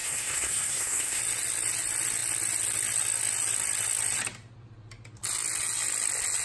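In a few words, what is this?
power ratchet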